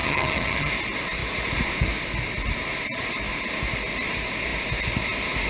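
Whitewater rapids rushing around a raft: a steady hiss and rumble of churning water, with a single sharp thump about two seconds in.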